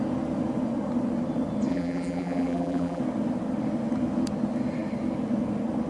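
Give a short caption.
Steady industrial drone from a potato-chip factory's rooftop exhaust stacks: a constant mechanical hum made of several steady tones, the nuisance noise the factory puts out over the neighbourhood.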